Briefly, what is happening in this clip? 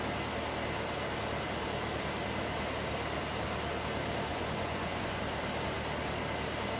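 Ford 8N tractor's four-cylinder flathead engine idling steadily.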